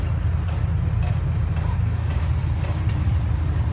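Minibus engine idling, heard from inside the cabin as a steady low rumble, with a few faint clicks at uneven intervals.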